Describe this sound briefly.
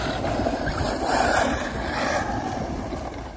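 Arrma Mojave 6S RC trucks driving on a dirt track: brushless electric motors running and tyres scrabbling over loose dirt, a steady noisy rumble with no single loud event.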